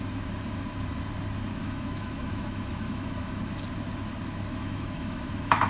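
Steady low mechanical hum of a running kitchen appliance, with a faint steady high tone over it. A couple of short sharp knocks near the end.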